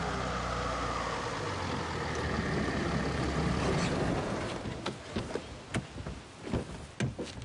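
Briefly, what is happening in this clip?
A car pulls up and stops.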